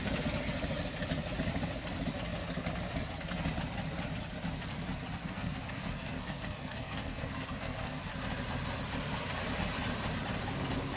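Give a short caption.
A 427 cubic-inch stroker Ford V8 in a Cobra roadster idling steadily through custom side exhaust pipes.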